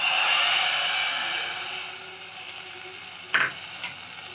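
Hot tempering of oil and whole spices poured into a pot of sambar, sizzling loudly at once and dying down over about two seconds. A single clink near the end.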